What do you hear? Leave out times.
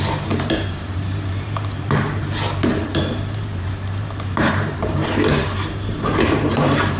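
Steel ladle clinking and scraping against a steel saucepan.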